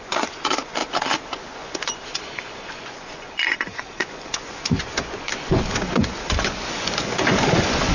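Clicks and small rattles of a camera and lens being handled inside a car, then the car door opening about five seconds in, after which wind and rain noise grows steadily louder.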